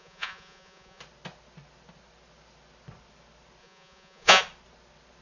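Kitchen knife cutting through a block of hard homemade lye soap on a plastic cutting board. A few light knocks, then one sharp, loud knock about four seconds in as the blade comes down on the board.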